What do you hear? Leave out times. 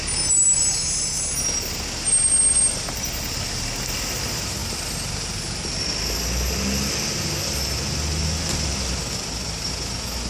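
Urban road traffic at a roundabout: a single-decker bus pulling away from its stop and cars passing, with engine notes rising several times as vehicles accelerate over a steady rumble.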